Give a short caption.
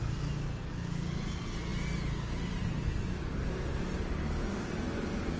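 Brushless motors of a GEPRC CineLog35 FPV cinewhoop whining as it flies.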